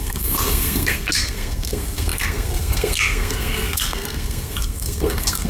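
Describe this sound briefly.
Close-miked wet mouth sounds of a chocolate lollipop dipped in whipped cream being licked and sucked: irregular smacks, clicks and slurps.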